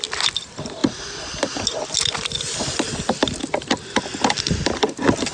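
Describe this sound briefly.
Handling noise of a phone being set up on asphalt.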